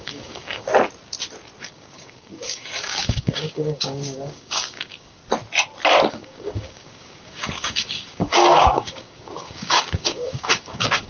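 Scattered knocks and scuffs of a wooden ladder being lifted and carried, with footsteps on concrete, and faint voices. A louder noisy burst comes about eight and a half seconds in.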